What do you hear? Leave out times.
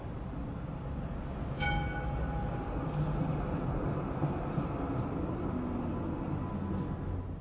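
A tram passing close by.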